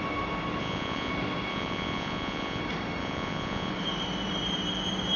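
Bombardier-built Adelaide Metro 4000-series electric train pulling slowly into the platform, giving a steady whine over its running noise. A higher squealing tone joins about three and a half seconds in as it slows.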